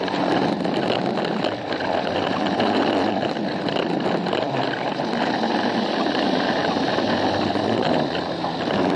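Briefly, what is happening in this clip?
Battery-powered Plarail toy train (Thomas) running along plastic track, its small motor and gearbox whirring steadily while the wheels rattle over the track with scattered clicks.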